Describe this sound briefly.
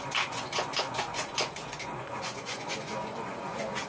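Hand-pump plastic spray bottle worked repeatedly, a quick uneven series of short hissing spritzes of water onto the face and hair.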